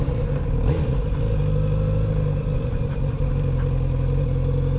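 Kawasaki Z900RS inline four-cylinder engine running at low, steady revs as the motorcycle rolls along slowly.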